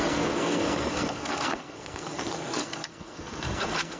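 A steady mechanical hum with a high whine, broken by rustling and clicks near the microphone.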